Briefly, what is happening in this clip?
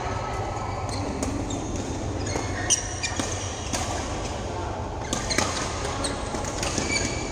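Badminton play in a large echoing sports hall: scattered sharp pops of rackets striking shuttlecocks.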